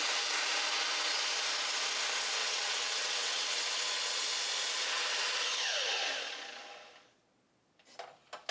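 Makita sliding mitre saw with an 80-tooth blade running at full speed and crosscutting a wooden backer board. A little after five and a half seconds in, the trigger is released and the blade spins down with a falling whine. A few light knocks follow near the end.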